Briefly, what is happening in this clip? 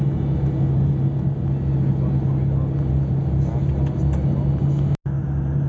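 Road vehicle's engine running steadily at cruising speed, heard from inside the cabin as a loud low drone with road noise.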